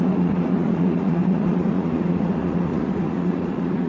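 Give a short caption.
Low, steady rumble of a distant freight train, slowly fading away.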